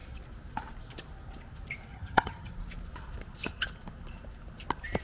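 Pickleball play: a string of sharp, irregular pops, from paddles striking the plastic ball and the ball bouncing on the court. The loudest pop comes about two and a half seconds in.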